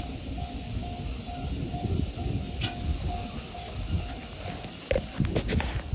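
A steady high-pitched insect drone with a faint note pulsing about one and a half times a second, over a low rumble. A sharp knock about five seconds in, followed by a few lighter clicks.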